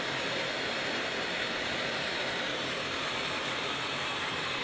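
Hand-held MAPP gas torch burning with a steady hiss, shut off near the end so that the hiss cuts out suddenly.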